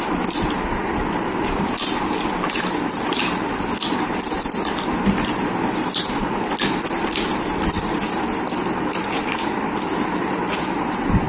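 Eating sounds: chewing with frequent small wet clicks, and fingers squishing schezwan rice on a steel plate, with a few soft knocks near the end.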